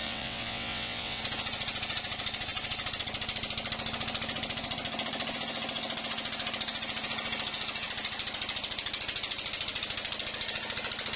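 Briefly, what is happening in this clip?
Vertical band saw ripping a log lengthwise: a steady machine hum under the continuous high rushing noise of the blade cutting wood.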